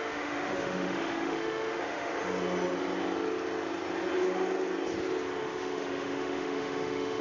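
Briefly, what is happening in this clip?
Hoover Total Home Pet upright vacuum running steadily while cleaning a cat-litter mess from carpet, its motor tone shifting slightly in pitch as it works over the floor, with a steady hiss of airflow.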